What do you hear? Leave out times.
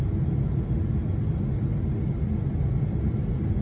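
Steady low rumble of engine and airflow noise inside a Boeing 777-300ER cabin on final approach.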